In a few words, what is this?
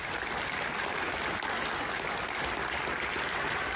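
audience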